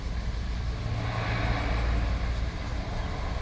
Luye Station, Luye Township - Quiet little station
Quiet little station, At the station, Traffic Sound
Taitung County, Taiwan, 7 September, ~09:00